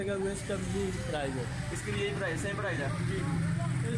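Men's voices talking over a low, steady motor-vehicle engine rumble, which grows a little louder near the end.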